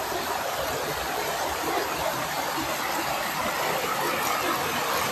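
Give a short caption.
Wadi stream running over limestone rocks and splashing down small cascades into clear pools: a steady rush of water.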